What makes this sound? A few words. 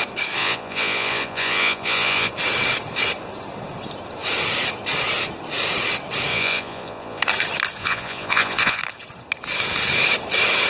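spray can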